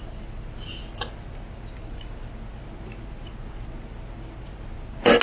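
A few faint handling ticks, then a brief loud clatter of hard objects knocking on a desk about five seconds in, with two quick knocks close together.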